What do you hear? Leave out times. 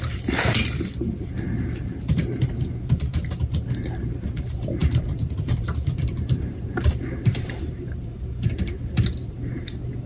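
A dry ball of edible clay being chewed close to the microphone: faint, crisp crackles and clicks in quick, irregular succession.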